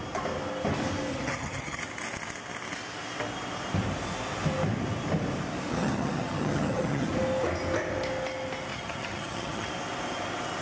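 Double J hook making and welding machine running: steady mechanical clatter with repeated knocks as its forming tooling works the wire.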